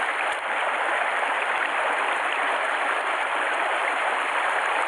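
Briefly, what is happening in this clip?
Shallow mountain stream running over rocks: a steady, unbroken rush of water.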